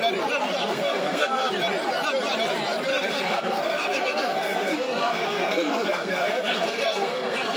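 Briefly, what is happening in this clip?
Many voices praying aloud at once, a continuous babble of overlapping speech with no words standing out.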